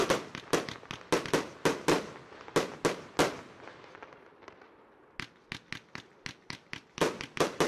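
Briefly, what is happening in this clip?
Vuurwerk Totaal Gold Brutality, a 100-shot 30 mm firework cake, firing.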